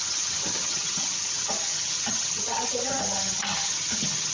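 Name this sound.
frying food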